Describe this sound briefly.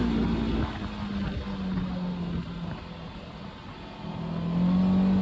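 Side-by-side UTV's engine droning at a fairly steady pitch while driving on a gravel road, with tyre and road noise.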